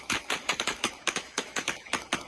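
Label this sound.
gunfire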